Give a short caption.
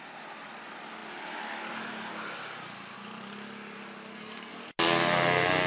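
Motor vehicles passing on a steep mountain road: motorcycle and bus engines running.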